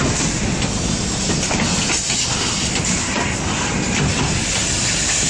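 Automatic non-stick pan stud-welding machine running: a steady mechanical din with irregular sharp clacks from its press heads and rotary table.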